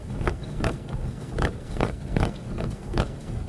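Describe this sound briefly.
Running footfalls on a treadmill.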